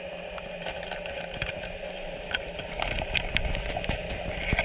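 Underwater sound through a diving camera: a steady engine-like hum with a few fixed tones, with scattered sharp clicks and crackles that grow busier toward the end.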